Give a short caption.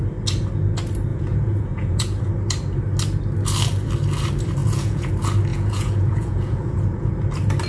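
Close-up chewing and biting of crispy fried shrimp with the shells left on, with many irregular sharp crunches and wet mouth clicks over a steady low hum.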